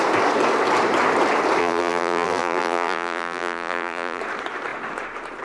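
Audience applauding, steady for about three seconds, then thinning and fading away.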